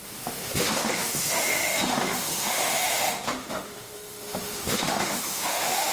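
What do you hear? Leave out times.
Automatic tube filling and sealing machine running through its cycle.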